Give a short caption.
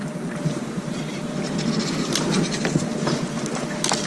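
A kayak being paddled through flooded brush: paddle strokes dipping and dripping in shallow water, with irregular knocks and scrapes as the paddle and hull brush against branches and debris.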